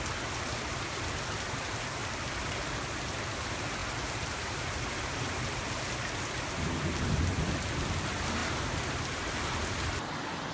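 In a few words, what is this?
rain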